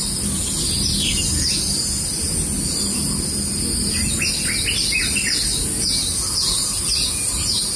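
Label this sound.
bird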